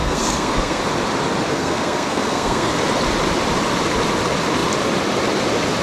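Fast mountain stream running high and rushing over rocks and logjams: a steady, unbroken rush of water, swift with storm runoff.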